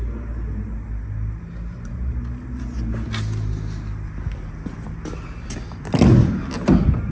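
Low rumble of the camera being carried, then a loud car-door thump about six seconds in, followed by two lighter clunks, as the Range Rover Sport's door is shut or handled.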